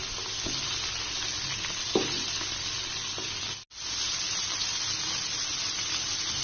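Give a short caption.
Rohu fish steaks sizzling steadily as they fry in hot oil in an aluminium kadai.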